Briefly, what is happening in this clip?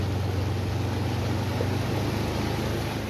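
A vehicle engine running at a steady low hum under a rushing noise of floodwater and rain.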